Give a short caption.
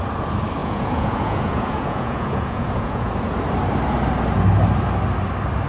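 Emergency vehicle sirens wailing faintly under steady traffic and engine rumble.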